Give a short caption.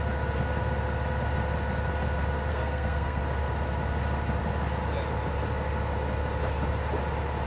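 Detroit Diesel Series 50 EGR inline-four diesel bus engine droning steadily at freeway cruising speed, heard from inside the cabin, with road noise and a steady whine over a deep low rumble.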